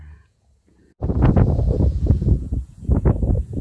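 A foal rolling on her back in grass: loud, rough, irregular rustling and scuffing that starts abruptly about a second in.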